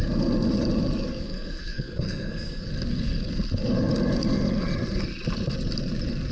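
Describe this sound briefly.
Scuba diver breathing through a regulator underwater.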